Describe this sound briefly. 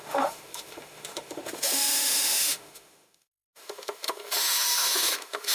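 Bosch cordless screwdriver backing out the screws that hold an LED display module.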